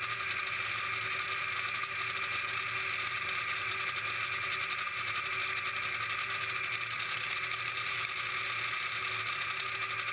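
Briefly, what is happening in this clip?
A Top Fuel dragster's supercharged nitromethane V8 idling steadily at the starting line, with no revving.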